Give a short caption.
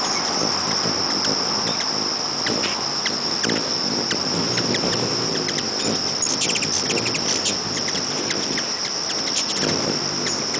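A steady, high-pitched insect drone runs throughout. Over it come a few short bursts of rapid, dry chittering from the hummingbirds squabbling at the feeder.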